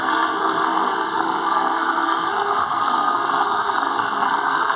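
Tow boat's engine running steadily under a constant rush of wind. It is heard through a playback device's speaker.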